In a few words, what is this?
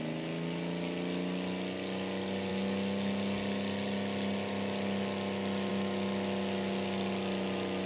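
tractor engine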